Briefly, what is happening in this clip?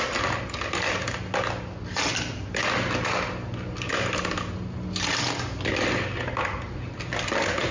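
Raw batik clams (undulated surf clams) tipped from a bowl into a steel wok of sauce.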